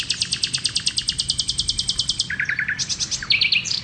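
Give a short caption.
Wild birds chirping and calling, several at once.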